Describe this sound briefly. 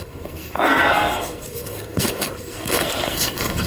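Ratchet spanner clicking in short runs with metal-on-metal clinks as a stubborn exhaust bolt is worked round, undoing very slowly.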